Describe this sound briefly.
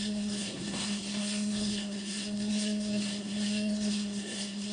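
Walking-pad treadmill running.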